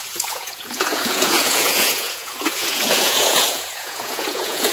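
Shallow muddy pond water splashing in uneven bursts as water is tipped out of a bucket and hands churn through it.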